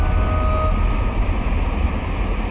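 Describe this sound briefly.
Steady rumbling hiss that fades out gradually.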